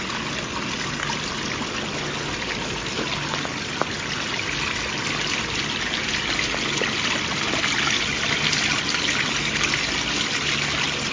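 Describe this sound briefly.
Garden water feature.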